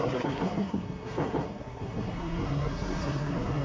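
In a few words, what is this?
train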